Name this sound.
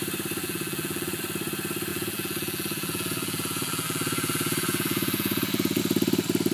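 motorcycle engine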